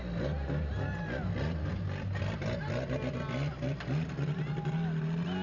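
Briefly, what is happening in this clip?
Turbocharged VW AP four-cylinder engine of a Chevrolet Chevette drift car running at low speed.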